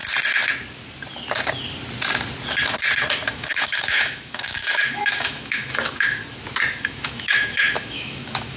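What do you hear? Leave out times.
Hard plastic pieces of a Hello Kitty toy handled and clicked together.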